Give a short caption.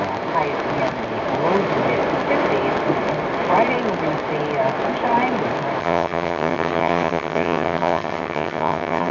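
AM news radio broadcast playing in a car: a voice over steady road noise.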